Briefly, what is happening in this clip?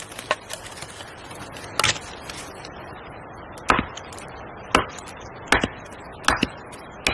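Hatchet blows splitting sticks held upright on a log into kindling.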